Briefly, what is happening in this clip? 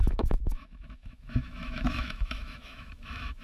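A stretchy Wubble ball packed with water balloons being squeezed and rubbed by hand.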